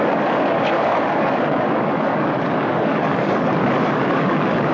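Saturn V rocket's first-stage engines (five F-1s) firing at liftoff: a steady, loud rushing noise with no change in pitch.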